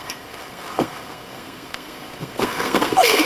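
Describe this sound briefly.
Intermittent rustling, scuffing and soft knocks of a kitten clawing and wrestling a paper towel roll on carpet.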